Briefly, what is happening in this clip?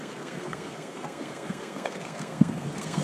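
River water flowing and rippling around the wading angler, the river running a little high and heavy.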